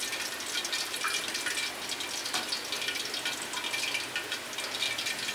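Battered mairo fish frying in hot oil in a wok: a steady crackling sizzle with many small pops.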